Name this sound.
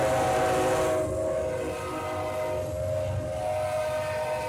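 train horn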